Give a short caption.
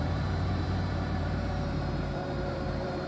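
A 2001 Chevy 3500 dump truck running while its hydraulic hoist tips up the loaded dump bed.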